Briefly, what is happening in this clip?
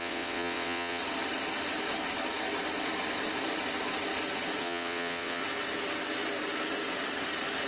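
Hand-held electric drill running at a steady speed, boring an eighth-inch hole through an aluminium bar with a twist bit, with a high steady whine over the motor.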